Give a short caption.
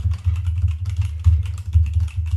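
Fast, continuous typing on a computer keyboard: a dense stream of key clicks over a strong low rumble.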